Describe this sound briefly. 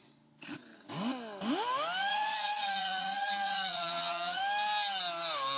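Small grinder with a cutoff wheel cutting into a van's sheet-metal floor: a loud whine that dips in pitch and recovers again and again.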